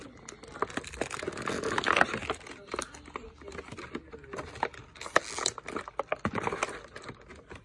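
Irregular clicking and crinkling of small Shopkins blind-pack toy packaging, a plastic toilet-roll capsule and its wrappers, being handled and turned over in the hands.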